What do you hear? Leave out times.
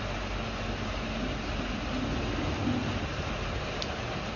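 Steady rain hissing down on a puddle and wet ground.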